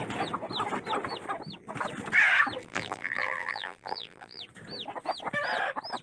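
A newly hatched chick peeping rapidly and high, about three peeps a second, distress calls after a hen has stepped on it. Game hens cluck and squawk a few times as they fight over the nest.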